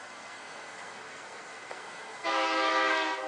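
Air horn of a KCS EMD SD70MAC diesel locomotive leading a freight train: one blast of a little over a second, a chord of several tones, starting near two and a half seconds in over faint steady background noise.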